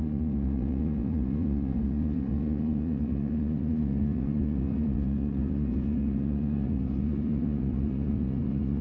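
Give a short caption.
Airbus A320-232's IAE V2500 turbofan heard from the cabin, running steadily with a loud, even drone and hum as the airliner moves along the ground for take-off.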